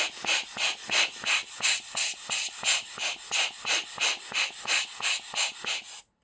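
Orange rubber hand air blower squeezed over and over, giving short hissing puffs of air about three times a second to blow dust out of a camera lens. The puffing stops suddenly about six seconds in.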